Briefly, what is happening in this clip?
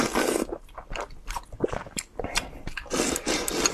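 Close-miked eating: a person biting and chewing a mouthful of crab meat and rice, with wet mouth sounds and scattered light clicks that come and go in uneven bursts.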